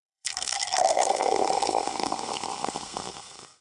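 Beer poured into a glass, starting suddenly about 0.3 s in, then fizzing and crackling as the foam settles, fading away by the end.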